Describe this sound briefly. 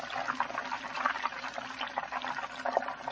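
Chicken thigh pieces deep-frying in a pan of hot oil, sizzling and crackling steadily with a low hum beneath.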